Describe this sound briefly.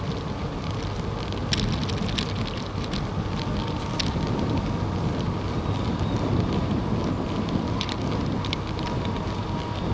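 Wind noise on a bicycle-mounted camera while riding on a paved road, with the hum of tyres on asphalt and many scattered small clicks and rattles from bumps in the road surface.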